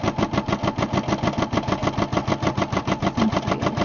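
Brother SE425 embroidery machine stitching at speed, a rapid, even clatter of needle strokes at about ten a second. It is sewing the placement line for an applique letter.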